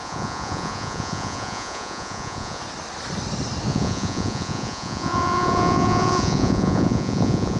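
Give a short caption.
LMS Royal Scot Class three-cylinder 4-6-0 steam locomotive working away under power.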